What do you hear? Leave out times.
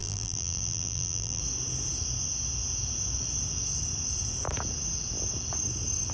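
Steady high-pitched insect chorus, a continuous trill like crickets.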